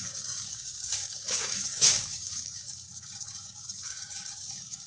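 Mushrooms sizzling and simmering in their juices in a frying pan, a steady soft hiss, with a short tap about two seconds in.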